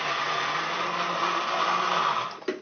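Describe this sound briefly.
Model railway train running: the locomotive's small electric motor whirring with the rattle of wagon wheels on the track.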